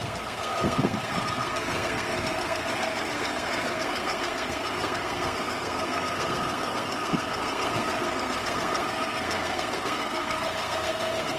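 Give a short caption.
A 2013 GAZ Gazelle Business's 2.9-litre eight-valve inline-four engine idling steadily.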